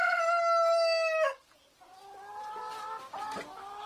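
Domestic chickens: a rooster crows once, a long held call that cuts off at about a second and a half. After a short pause, hens call more softly in short, slightly rising notes.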